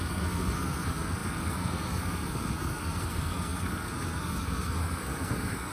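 Engine of a small rice-hauling tractor running steadily as it drives across a harvested paddy, carrying a full load of rice sacks: a low, even hum.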